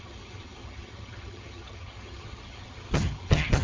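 Three dull thumps in quick succession near the end, loud and heavy in the bass, over quiet room noise.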